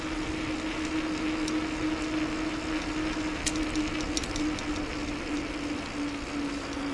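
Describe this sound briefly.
Bicycle riding along a trail: wind rush and low rumble on the microphone, with a steady hum that slowly falls in pitch as the ride eases off.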